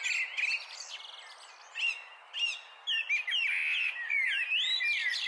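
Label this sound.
bird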